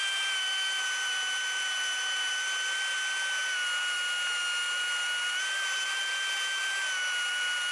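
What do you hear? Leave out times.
Single-engine piston airplane's engine and propeller heard from inside the cockpit: a steady, high-pitched drone.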